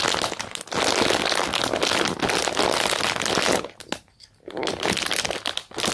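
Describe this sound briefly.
Kitten crunching dry kibble close to the microphone.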